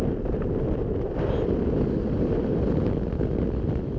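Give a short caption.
Wind buffeting the microphone on open water: a loud, steady, low rumble.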